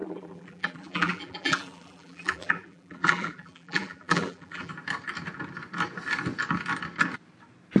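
Irregular clicks, taps and light metallic rattles of hand assembly on a steel amplifier chassis: an on/off switch being fitted and a screwdriver working its screws. There is a denser stretch of rattling and scraping in the second half.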